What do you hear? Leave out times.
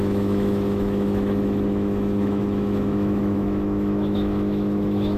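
Small outboard motor on a 14-foot skiff running at a steady cruising speed, a continuous engine hum whose pitch shifts slightly a few times as the boat motors across the water.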